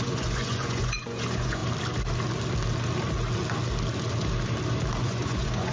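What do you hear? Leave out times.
Shrimp sizzling steadily as they fry in hot vegetable oil in a nonstick pan, with faint scrapes of a metal ladle turning them.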